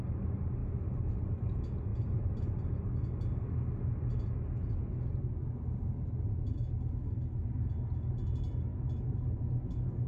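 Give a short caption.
Car driving at highway speed, heard from inside the cabin: a steady low rumble of road and engine noise.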